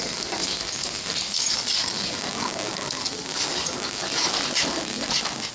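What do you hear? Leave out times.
Computer keyboard keys clicking irregularly as text is typed, over a steady background hiss.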